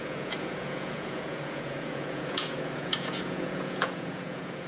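About five light metallic clinks and taps as the steel bars and fittings of a homemade bandsaw blade sharpener are handled and slid into place. A steady machine hum runs underneath.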